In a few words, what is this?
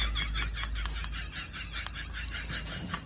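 laughter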